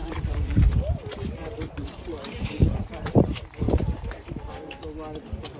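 Indistinct voices of people talking, with a few low thumps about a second in and again around three to four seconds in.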